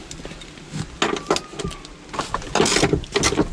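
Sharp metallic clicks and knocks of a tool and seat hardware as a front seat is unbolted from the floor of a Mitsubishi Lancer: two knocks about a second in, then a quick cluster of them about two and a half seconds in.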